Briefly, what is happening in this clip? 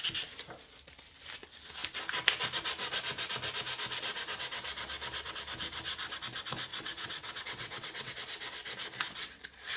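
Abrasive paper rubbed by hand over the steel frame of an antique Bulldog revolver in fast, short back-and-forth strokes, scouring off rust.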